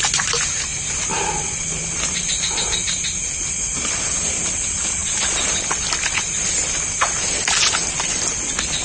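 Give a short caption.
Night insect chorus: a steady, high-pitched trilling drone. Scattered sharp clicks and rustles come from close by.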